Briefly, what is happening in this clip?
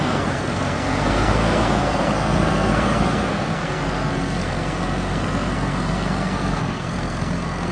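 JCB 3DX backhoe loader's diesel engine running under work.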